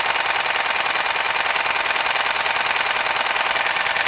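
A Canon EOS 7D Mark II's shutter and mirror fire in a continuous high-speed burst, an even rattle of about ten shots a second. This is the camera's top continuous shooting speed.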